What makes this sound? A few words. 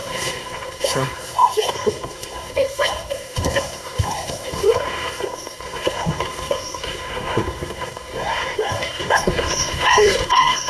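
puppy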